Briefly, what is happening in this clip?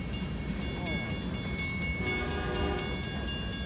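A freight locomotive's air horn sounds four blasts for a grade crossing: two long, one short and a final long one.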